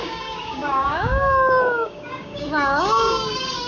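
A young child's voice making two long, high-pitched drawn-out calls without clear words, each rising and then falling in pitch.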